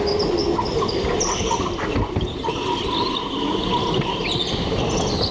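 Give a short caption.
On-board sound of a go-kart being driven hard: a continuous motor note that wavers in pitch with throttle, with high tyre squeals coming and going through the corners.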